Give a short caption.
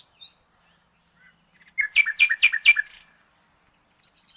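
Baby birds' begging calls.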